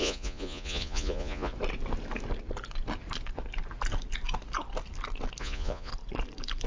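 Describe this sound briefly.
Wet biting and chewing of raw soy-and-chili-marinated black tiger prawns, with many small crackles and clicks as the prawn shells are bitten and pulled apart by hand.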